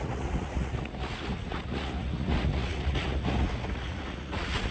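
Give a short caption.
Wind buffeting the camera's microphone while snowboarding downhill at speed, a steady rumbling rush, with the board scraping and carving over the snow in repeated swells.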